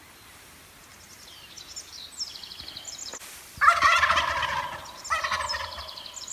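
Wild turkeys gobbling: fainter calls at first, then two loud gobbles about a second and a half apart, each lasting over a second.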